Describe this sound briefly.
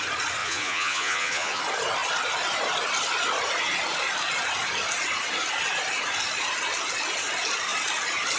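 Heavy rain pouring down on trees, leaves and ground.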